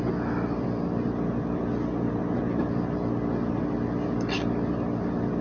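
Steady low hum of room background noise made of several fixed low tones, with a single short tick about four and a half seconds in.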